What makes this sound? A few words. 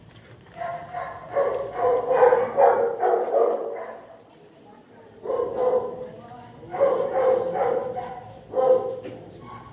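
dog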